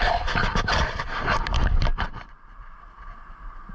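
Close rustling and scraping of pine branches and gear against the microphone for about two and a half seconds, then it stops.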